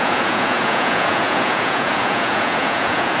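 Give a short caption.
Heavy rain pouring down on house roofs: a steady, even hiss of downpour.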